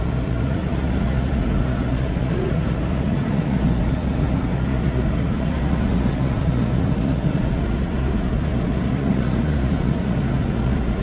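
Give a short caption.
Semi truck's diesel engine running steadily at low speed, heard from inside the cab, as the truck rolls slowly forward.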